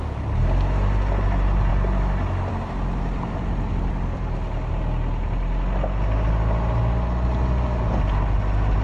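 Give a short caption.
Land Rover ambulance's diesel engine pulling over rough ground, heard from inside the cab, its revs rising and falling again and again.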